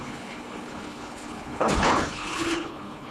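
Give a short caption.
Hissgruppen elevator car travelling with a steady low hum from its drive.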